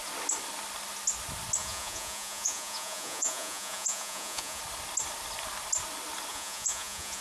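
A small bird's short, high chip notes, repeated at uneven intervals of about half a second to a second, over a faint steady hum.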